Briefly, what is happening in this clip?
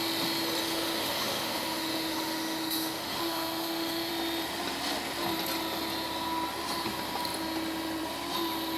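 IHI mini excavator's diesel engine running steadily with a high hydraulic whine while the bucket and blade work loose soil.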